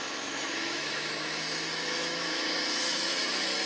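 Hot farm class pulling tractor's turbocharged diesel engine running steadily; its pitch climbs a little about halfway through as the revs come up.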